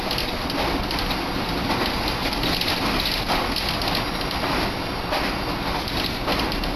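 Cabin noise of a moving electric commuter train: a steady rushing rumble of wheels on rail, with a scatter of small rattles and knocks.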